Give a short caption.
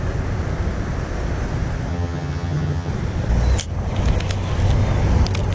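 Wind buffeting an outdoor microphone: a steady, fluctuating rumble, with a few sharp clicks scattered through it from handling the rod and reel.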